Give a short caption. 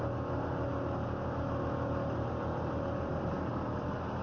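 A 2005 Packer 750 horizontal grinder running, a steady heavy machine drone with a few held tones that does not change.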